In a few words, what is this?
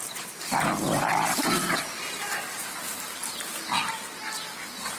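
dog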